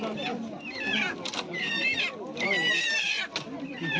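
An animal squealing: three loud, high-pitched wavering cries about a second apart, over people's voices.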